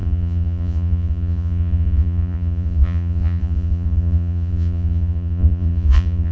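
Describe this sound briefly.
Steady low rumble of a Shinkansen bullet train heard from inside the passenger cabin as it pulls away from the platform, with a few light clicks through it.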